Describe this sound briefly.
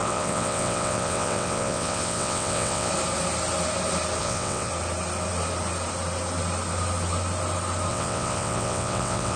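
Automatic carpet washing machine running.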